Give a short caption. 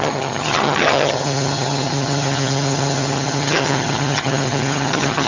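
1995 Ford L8000 garbage truck's engine running steadily behind the rear hopper.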